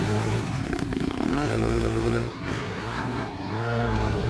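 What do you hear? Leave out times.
Off-road dirt bike engines revving hard under load while climbing a loose dirt slope, the pitch rising and falling over and over.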